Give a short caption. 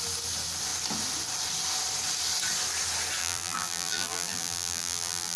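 Shrimp, chicken and vegetables frying in oil in a metal wok, sizzling steadily while a spatula stirs them, with a few light scrapes against the pan. The shrimp has just gone into the hot oil.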